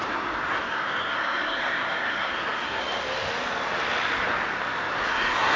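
Steady outdoor background noise with a faint high tone from a metal detector, held for about two and a half seconds starting about half a second in, as its coil is swept over the pit.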